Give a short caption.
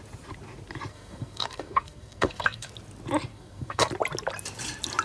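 A dog lapping and splashing water in a bowl: irregular wet clicks and splashes, some in quick clusters.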